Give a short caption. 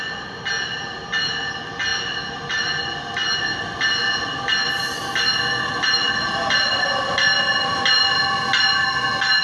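Metra Electric Highliner electric train approaching and pulling in alongside the platform.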